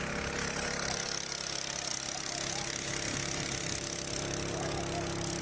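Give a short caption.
An engine running steadily.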